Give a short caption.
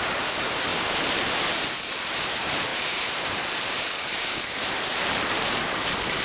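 Microturbo TJ24 turbojet engine spooling up on a ground test run.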